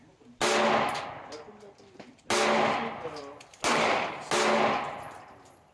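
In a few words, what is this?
pistol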